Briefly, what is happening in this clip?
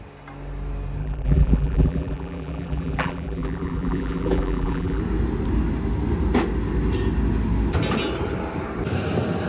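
Workshop machinery running steadily, with scattered clicks and knocks.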